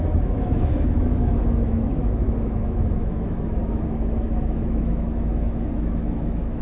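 Scania K230UB city bus heard from inside the passenger cabin while under way: a steady low rumble of its rear-mounted five-cylinder diesel and road noise, with a steady droning note that comes in about a second in and holds.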